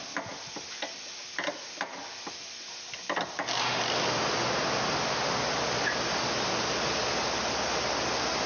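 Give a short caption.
Scattered metal clicks and knocks of hand work on a car's rear wheel hub.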